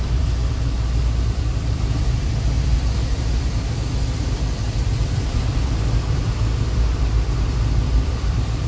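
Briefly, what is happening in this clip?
Inside a moving vehicle on a wet road: steady low engine and road rumble.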